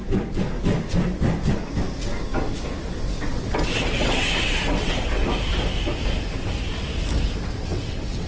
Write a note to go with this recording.
Steam train arrives at Winchcombe station on the GWR preserved steam railway.